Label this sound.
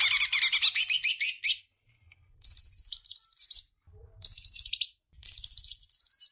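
green leafbird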